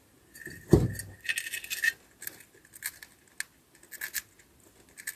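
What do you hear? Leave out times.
Russian dwarf hamster nibbling dried mealworms: faint, scattered crunching clicks throughout.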